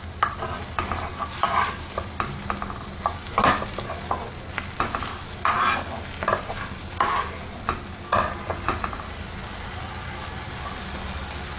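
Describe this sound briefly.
Wooden spatula scraping and knocking against a nonstick wok as a block of butter is pushed around to melt.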